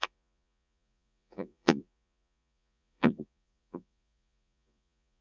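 A handful of short knocks and thuds, about six spread over four seconds and irregularly spaced, as a person gets up and walks off across a wooden floor. Footfalls and bumps, with nothing in between.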